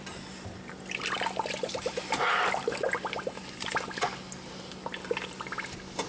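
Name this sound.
pouring liquid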